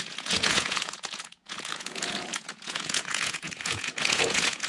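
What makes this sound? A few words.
plastic packaging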